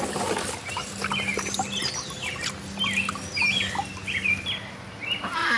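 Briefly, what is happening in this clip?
Birds chirping over and over in short calls.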